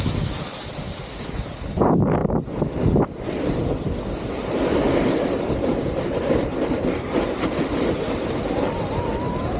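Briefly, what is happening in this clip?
Wind rushing over a helmet-mounted camera's microphone and a snowboard sliding and scraping over packed snow on a downhill run.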